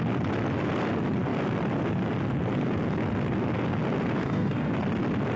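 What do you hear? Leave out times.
TVS Apache RTR 160 4V single-cylinder motorcycle at full road speed, about 90 to over 100 km/h, its engine running under a heavy, steady rush of wind on the microphone.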